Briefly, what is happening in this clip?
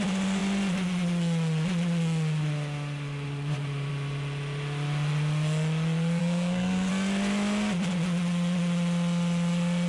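Praga R1T race car's engine heard from inside the cockpit under hard acceleration.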